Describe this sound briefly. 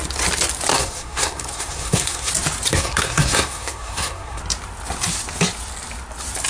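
Cardboard shipping box being opened by hand.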